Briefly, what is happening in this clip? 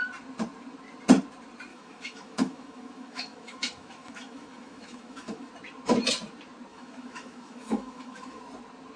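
Plastic spatula scraping and tapping inside a jar as soaked red lentils are knocked out into a blender jug: scattered quiet clicks and taps.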